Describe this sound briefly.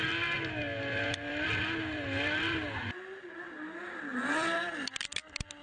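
Lamborghini Gallardo's V10 engine revving up and down again and again as the car drifts with its wheels spinning.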